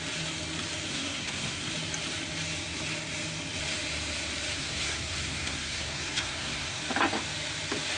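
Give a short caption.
Pork slices and vegetable pieces frying in a hot nonstick frying pan, a steady sizzling hiss, while being stirred and turned with chopsticks and a wooden spatula.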